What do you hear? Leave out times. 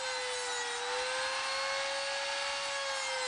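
Handheld rotary tool with a small cutting disc running at high speed with a steady whine. Its pitch sags briefly several times as the disc bites into a servo output arm, cutting off the arm's spare arms.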